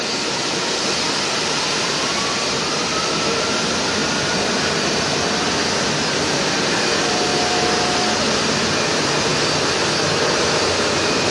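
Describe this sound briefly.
Jet engines of a Boeing 757-300 running as it taxis and rolls for departure.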